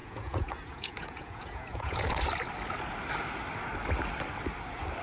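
Sea water washing and sloshing around a person standing neck-deep in the surf, with one loud splash about two seconds in and a steady wash of water noise after it.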